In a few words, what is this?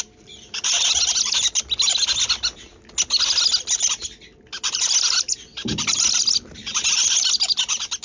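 conure chick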